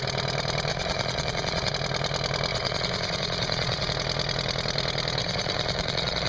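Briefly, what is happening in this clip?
British Seagull 40 single-cylinder two-stroke outboard motor running steadily with its propeller churning water in a test tank.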